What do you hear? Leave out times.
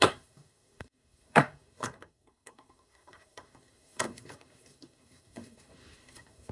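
Sharp knocks and clunks of a steel threaded lead screw, with its nut and bearing, being handled and set down on a wooden workbench: about five distinct knocks with faint rattling between them.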